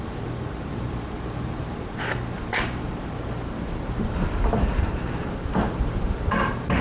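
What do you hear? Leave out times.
Palm of a hand striking a stainless steel bow eye to drive its studs through the holes in a boat's bow.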